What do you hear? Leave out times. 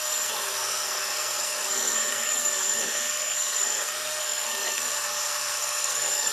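Electric hand mixer running steadily at an even speed, its whisk beaters mixing sponge-cake batter of whipped eggs, sugar and flour: a continuous motor whine.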